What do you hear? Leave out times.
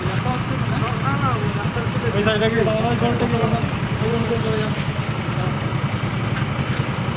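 Busy street sound.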